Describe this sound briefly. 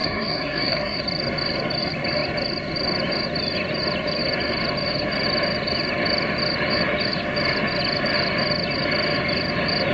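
Crickets chirping in a steady, fast-pulsing high trill.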